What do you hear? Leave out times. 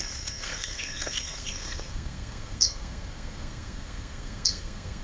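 Wild boar and piglets.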